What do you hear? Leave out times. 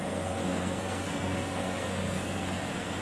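Kubota DC70 rice combine harvester's diesel engine running steadily under load as the machine cuts rice and crawls on its tracks through deep, soft mud, a constant low drone.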